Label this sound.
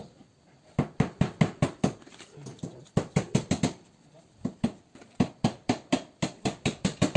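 animal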